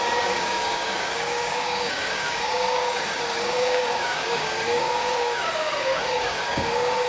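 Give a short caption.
Shunzao L1 cordless stick vacuum's brushless motor running with a steady whine that wavers slightly as the floor head moves across parquet and rugs.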